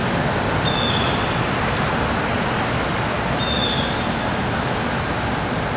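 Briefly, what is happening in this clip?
Steady low background rumble.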